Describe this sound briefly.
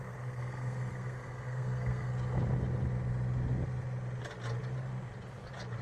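Takeuchi TB025 mini excavator's diesel engine running steadily while the boom, arm and bucket are worked.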